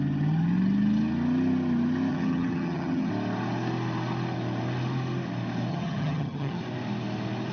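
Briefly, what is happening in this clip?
Two-wheel-drive Chevrolet Silverado mud truck's engine revving up and down as the truck churns through deep mud.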